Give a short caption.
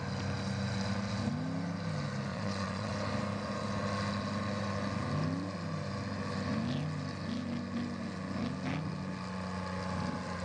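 Chamberlain Super 70 tractor's GM 3-71 two-stroke diesel running hard under load as it drags a weight-transfer pulling sled.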